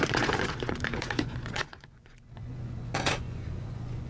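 Stiff plastic toy packaging crinkling and crackling as a small figure is worked free of it, ending in a sharp snap a little under two seconds in. Another short crackle follows about three seconds in.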